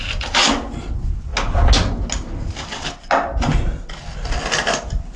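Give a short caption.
Hand scraping and brushing of gravel, rust and dirt out of the cracks of a steel trommel screen, a dustpan and small tool rasping on the metal in quick, irregular strokes.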